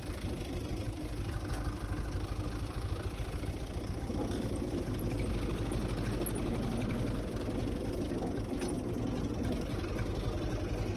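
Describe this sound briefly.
UTB 445 tractor's diesel engine running steadily under working load while pulling a seed drill.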